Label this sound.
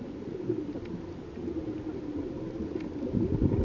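scuba bubbles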